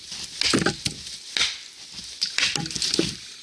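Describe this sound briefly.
Wetterlings Bushman axe chopping into a log.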